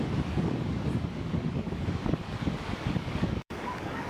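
Wind buffeting the microphone on an open beach: a loud, uneven low rumble, with surf faintly behind it. The sound drops out for an instant near the end.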